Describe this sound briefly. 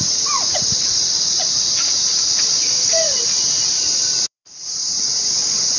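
Steady, high-pitched chorus of insects.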